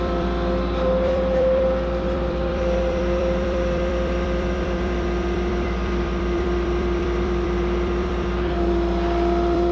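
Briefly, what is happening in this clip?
Kato CL35 compact track loader's diesel engine running steadily under load as it carries and lowers a log.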